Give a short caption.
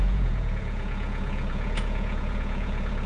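Kioti DK40se compact tractor's diesel engine running steadily at raised revs.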